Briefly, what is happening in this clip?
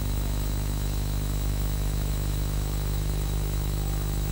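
Steady electrical hum and hiss with no other sound: the noise floor of a silent film's transfer.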